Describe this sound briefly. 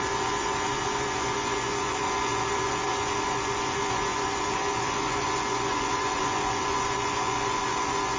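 Ultrasonic cleaning bath running: a steady electrical hum with several constant tones under a high hiss, unchanging throughout.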